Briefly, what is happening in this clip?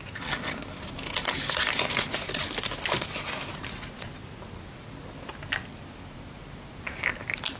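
Foil wrapper crinkling and tearing as it is peeled off a Choco Egg chocolate egg, with the thin chocolate shell cracking open.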